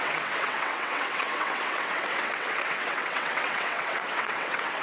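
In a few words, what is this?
applause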